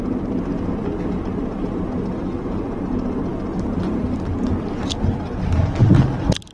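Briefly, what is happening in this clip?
A toy poodle puppy playing on a rug: scattered small taps and scrabbling of paws and rustling against a steady background hiss of camera handling.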